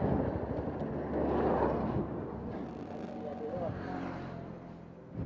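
Mojo 200 motorcycle's engine idling with an even low pulse that fades out about two seconds in, with faint voices in the background.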